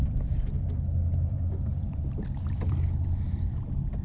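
Small boat's motor running at a steady low idle, with a few light knocks and splashes of water against the hull.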